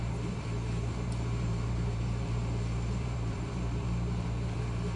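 Steady low hum, even in level.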